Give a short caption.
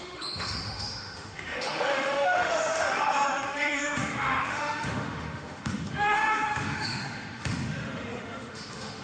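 Basketball game in a large sports hall: the ball bouncing on the court with repeated sharp knocks, shoes squeaking briefly, and players' voices calling out, all echoing in the hall.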